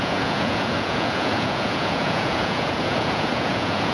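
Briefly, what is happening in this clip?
Water rushing steadily over a waterfall and the rocky cascades of the stream below it, an even unbroken rush.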